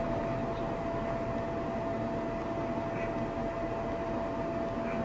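Steady low rumble of a truck's engine and road noise as picked up by its dashcam in the cab, with a thin steady tone held over it.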